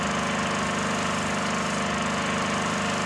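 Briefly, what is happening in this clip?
16mm film projector running: a steady mechanical whir of its motor and film transport, with a faint slow regular pulse.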